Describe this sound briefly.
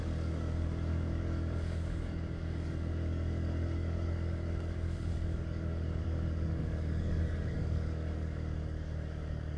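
Motorcycle engine running steadily as the bike cruises at an even speed, heard from the rider's seat.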